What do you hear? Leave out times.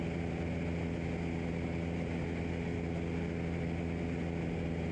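Piper PA-22 floatplane's piston engine and propeller running steadily in flight, an even drone with no change in pitch, under a constant rush of wind past the float-mounted camera.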